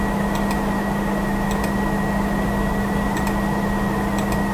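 Several sharp computer mouse clicks, some in quick pairs, over a steady electrical hum.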